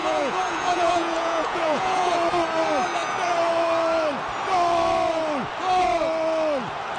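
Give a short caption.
A male radio football commentator shouting "gol" over and over.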